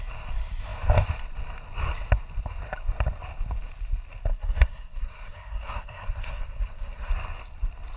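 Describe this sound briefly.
Footsteps crunching on dry dirt, leaves and twigs in an irregular walking rhythm, with the rustle of dry brush.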